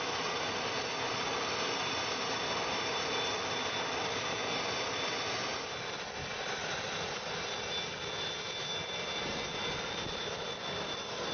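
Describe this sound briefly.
Business-jet turbofan engines running on an airport apron: a steady rushing noise with a high whine. The sound changes abruptly several times.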